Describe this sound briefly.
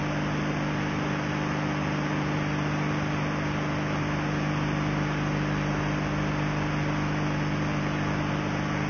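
A steady low electrical hum over constant hiss, the background noise of an old videotape soundtrack.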